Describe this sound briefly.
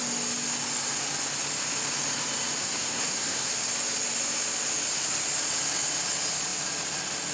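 The Mitsubishi S12A2 V12 diesel engine of a Kohler 760 kW standby generator set running steadily at constant speed.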